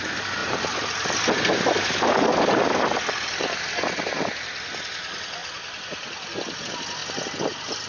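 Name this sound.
car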